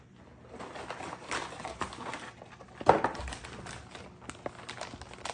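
Clear plastic bags from a crystal-growing kit crinkling and rustling as they are handled, with scattered small clicks and a louder burst of rustling about two and a half seconds in.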